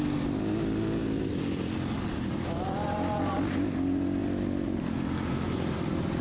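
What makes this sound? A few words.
motorcycle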